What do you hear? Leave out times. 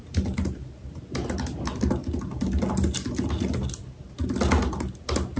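Typing on a laptop keyboard: quick, irregular key clicks in flurries, with brief pauses between them.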